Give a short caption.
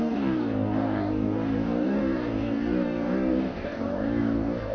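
KTM EXC 250 TPI two-stroke single-cylinder dirt bike engine under riding load.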